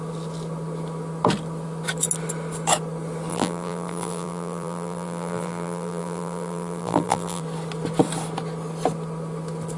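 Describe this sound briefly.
Breakfast being handled by hand: a plastic yoghurt tub, bowl and spoon giving scattered clicks, taps and scrapes.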